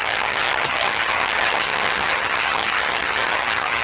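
Studio audience applauding steadily, the clapping easing off a little near the end.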